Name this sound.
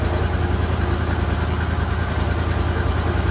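sawmill engine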